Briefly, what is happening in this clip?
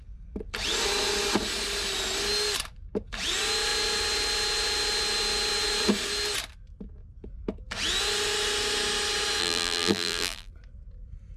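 Makita 18V cordless drill boring test holes into a sailboat's fibreglass keel, run in about nine short bursts, each spinning up quickly to a steady whine and stopping sharply. The holes go through a bump in the keel laminate that is thought to be delaminating, to find out whether water is trapped inside.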